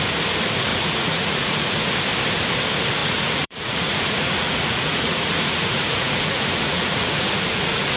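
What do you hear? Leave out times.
Waterfall and white water pouring into a river pool: a loud, steady rush of water.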